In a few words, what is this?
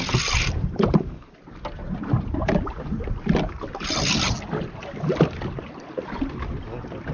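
boat hull splashing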